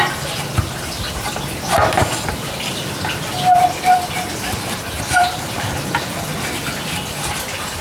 a short solo with a rusty, seizing gate handle.
Rheinfelden, Germany, 14 September 2014, 11:59